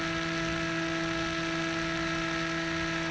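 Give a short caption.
Electric motor and propeller of an Easystar 2 model plane running at steady power in a climb: an even buzzing hum over a rush of air.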